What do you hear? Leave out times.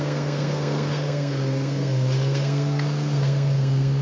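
Hitachi Zaxis 200-5G excavator's four-cylinder diesel engine running steadily under working load, its pitch sagging briefly and recovering several times as the hydraulics take load. Scattered sharp cracks of saplings and branches breaking as the machine clears brush.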